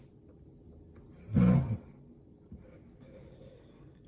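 A person's short, loud huff of breath, about one and a half seconds in, while screwing the lid onto an overfilled tumbler.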